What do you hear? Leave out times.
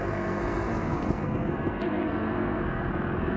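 Yamaha YZ250 two-stroke dirt bike engine running under way, its revs rising and falling with the throttle.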